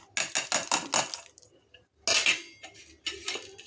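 Dry-roasted whole spices, mostly dried red chillies and coriander seeds, tipped from a steel plate into a stainless-steel mixer-grinder jar: a quick run of clicks and rattles as they land on the steel. A louder metal clatter follows a little over two seconds in, then a few light clicks.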